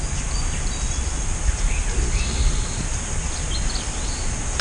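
Outdoor farmyard ambience: a steady low rumble with a few faint, short bird chirps, about two and three-and-a-half seconds in.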